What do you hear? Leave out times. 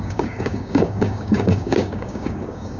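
Cans being pulled from a cardboard 12-pack box: irregular knocks, taps and scrapes of aluminium cans against cardboard and each other.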